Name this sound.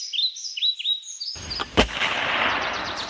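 bird song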